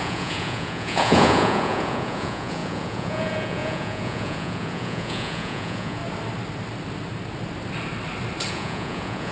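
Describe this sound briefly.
Ice hockey play in a rink: skates scraping the ice.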